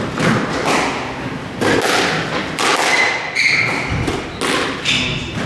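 Squash rally: a string of sharp knocks at uneven spacing as the ball is struck by rackets and rebounds off the court walls, with a couple of short high squeaks from players' shoes on the court floor near the middle.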